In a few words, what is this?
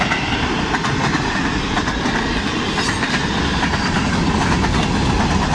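freight train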